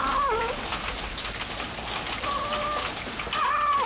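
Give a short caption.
Domestic cat meowing over and over.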